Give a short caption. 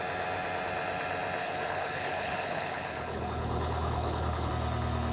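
Gas burner of a Gauge 1 live steam model locomotive (Aster DR 03 001) burning steadily with a hiss.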